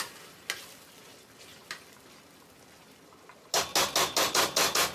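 A spoon stirring in a cooking pot, with a few scattered clinks. Near the end comes a quick run of about nine loud knocks of the utensil against the pot.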